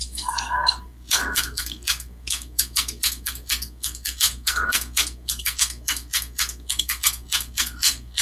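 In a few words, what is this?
computer keyboard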